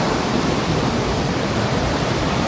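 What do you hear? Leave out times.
Tokaido Shinkansen 300-series train pulling into the platform and braking: a steady rumble, with the whine of its VVVF inverter drive falling in pitch as it slows.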